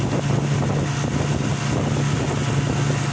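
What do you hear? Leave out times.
Outboard motor of a small aluminium boat running steadily at cruising speed, a constant drone with wind noise on the microphone.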